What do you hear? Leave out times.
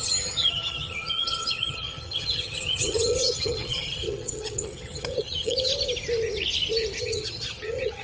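Hens clucking in a regular run of short, low notes, over constant chirping of small birds.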